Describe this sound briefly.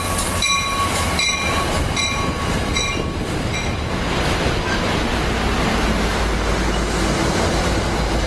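NJ Transit commuter train rolling slowly into the station over a steady low rumble.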